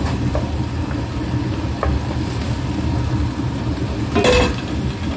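Pork ribs in broth simmering in a frying pan, a steady sizzle, with a wooden spatula stirring against the pan at the start and a brief clatter about four seconds in.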